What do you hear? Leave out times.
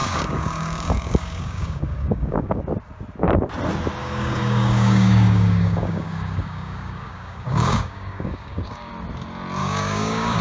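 Audi RS4 B8's 4.2-litre V8 through an aftermarket exhaust, accelerating away through the gears; the engine note rises and drops at each shift, with a few sharp pops from the exhaust. It fades as the car pulls into the distance.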